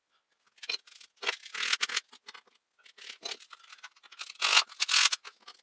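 Sandpaper rubbed by hand over a small lime wood (basswood) carving, in short scratchy strokes of uneven length with brief pauses between them, the strongest strokes about five seconds in.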